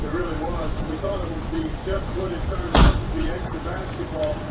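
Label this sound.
voices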